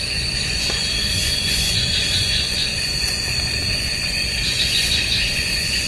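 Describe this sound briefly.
Night insect chorus in tropical forest: one steady, unbroken high trill.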